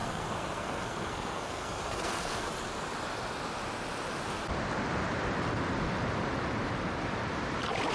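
Small surf waves washing and lapping in shallow water, a steady rush of moving water.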